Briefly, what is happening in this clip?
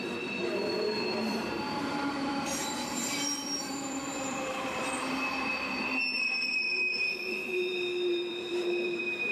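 Freight train of open-top hopper cars rolling past close by, its steel wheels squealing against the rails in several high-pitched tones that come and go and shift in pitch over a steady rumble.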